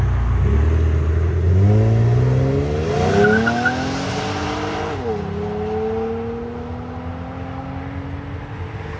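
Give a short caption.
Modified cars accelerating away one after another, engines and exhausts revving. The pitch climbs and drops back at each gear change.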